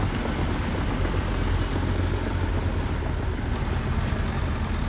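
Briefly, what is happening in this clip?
Heavy construction machinery, a bulldozer or dump truck, with its diesel engine running steadily, its low engine note dominant.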